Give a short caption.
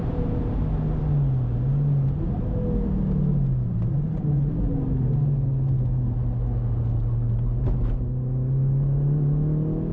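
Saab 9-3 Aero's turbocharged four-cylinder engine heard from inside the cabin while being driven on track.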